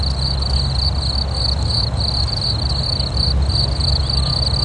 Soundscapes > Nature
Windy conditions with rooster sound